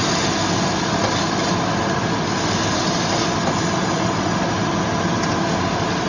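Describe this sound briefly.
Squash and okra steaming and simmering in a covered stainless frying pan just after water was added, a steady hiss.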